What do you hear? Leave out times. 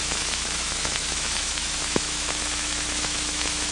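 Steady hiss and faint hum of an old film's soundtrack, with a few soft clicks.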